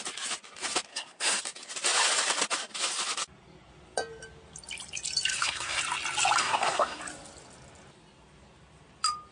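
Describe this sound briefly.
Hands tossing chopped vegetables in a glass bowl and packing them into a plastic zipper bag, with rustling and crinkling.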